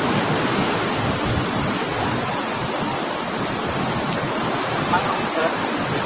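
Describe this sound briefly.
Steady wash of sea surf with wind buffeting the microphone.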